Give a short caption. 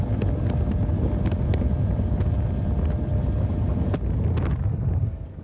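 Outboard race-boat engine running flat out at about 85 mph, with heavy wind buffeting the microphone.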